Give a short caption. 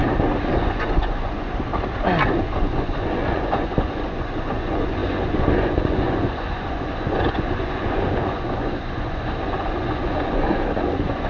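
Water rushing and splashing along the hull of an RS600FF foiling dinghy under sail, with wind buffeting the microphone.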